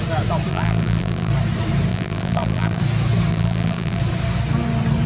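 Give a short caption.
A steady low engine rumble, like a vehicle running nearby, with a few faint short high chirps now and then.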